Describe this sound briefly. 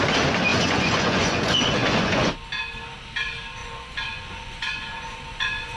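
A narrow-gauge train of hopper cars and coaches rolling past close by.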